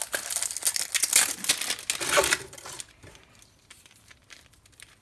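Clear plastic bag crinkling for about three seconds as it is pulled off a coiled air hose, followed by a few faint light clicks and rustles as the hose coil is handled.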